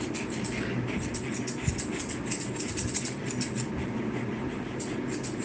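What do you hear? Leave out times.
Grooming scissors snipping at a dog's face and ear hair: quick runs of light metal snips, three runs with short pauses between.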